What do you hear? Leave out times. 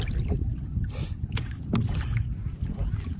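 Sea water lapping against a small wooden outrigger canoe.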